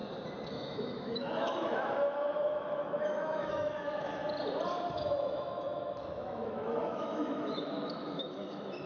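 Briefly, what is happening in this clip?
Indoor handball game in a large sports hall: players shouting and calling to one another, with the ball knocking on the court floor now and then, all echoing in the hall.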